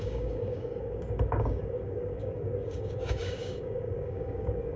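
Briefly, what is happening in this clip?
Chef's knife finely chopping red onion on a wooden cutting board in rapid, even strokes over a steady hum.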